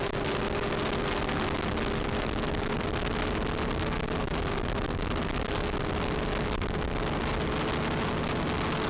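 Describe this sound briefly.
Onboard sound of a racing Yamaha FZR400's inline-four engine held at high revs.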